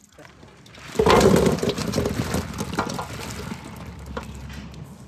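Strawberries tipped into a large metal basin: a sudden rush of many small knocks and rustles about half a second in, trailing away over a few seconds.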